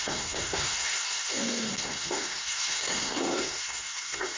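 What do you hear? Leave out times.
Chopped onions and green chillies sizzling as they fry in an aluminium kadai, stirred with a spatula that scrapes and knocks against the pan in short sharp clicks over a steady sizzle.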